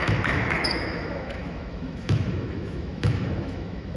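Basketball bouncing on a gym floor: three dribbles about a second apart in the second half, over background gym noise.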